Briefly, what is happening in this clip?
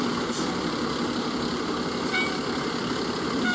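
Fire engine's diesel engine pulling out and accelerating.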